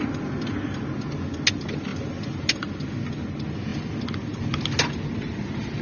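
Car driving at low speed, heard from inside the cabin: a steady low rumble of engine and tyres, with a few sharp clicks or rattles spread through it.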